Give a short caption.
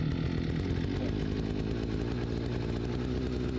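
Small petrol engine of a brush cutter running steadily while cutting tall grass.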